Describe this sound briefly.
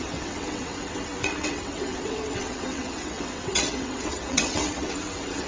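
Noodles sizzling as they deep-fry in hot oil in a stainless steel kadai, stirred with a perforated steel skimmer that clinks against the pan a few times.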